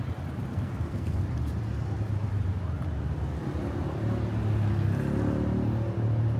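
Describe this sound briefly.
Street traffic.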